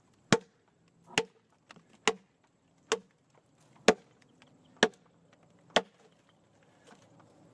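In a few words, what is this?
knife chopping wood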